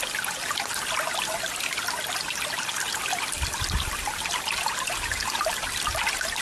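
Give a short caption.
Steady trickling of running water, like a small stream, with a few brief low rumbles through it.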